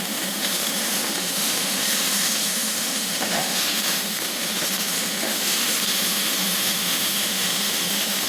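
Chicken breast cutlets sizzling steadily in hot oil in a Finex cast-iron skillet while tongs turn them over. The sizzle swells slightly about half a second in.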